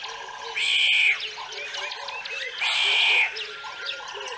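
A layered chorus of animal calls: many short chirps and calls repeating throughout, with two louder, harsher calls of about half a second each, some two seconds apart.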